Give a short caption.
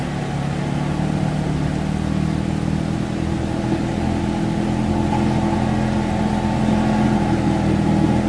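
Engine of a small snowplow vehicle running in the distance as it drives toward the listener, a faint steady hum that slowly grows louder.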